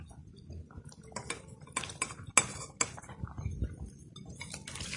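Several sharp clinks of a plate and utensil against a stainless steel cooking pot as fish is slid off the plate into the boiling broth.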